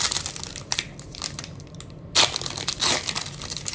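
Shiny plastic wrapper of a Bowman Platinum baseball card pack crinkling and being torn open by hand, in several sharp bursts, the loudest about two and a half seconds in.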